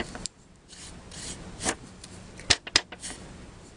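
Craft supplies being rummaged through and handled on a work desk: rubbing and scraping of paper and tools, with two sharp clicks close together about three seconds in.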